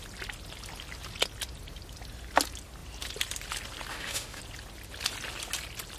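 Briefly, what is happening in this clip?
Hands splashing and sloshing in shallow muddy water while groping for fish, with irregular sharp splashes and drips.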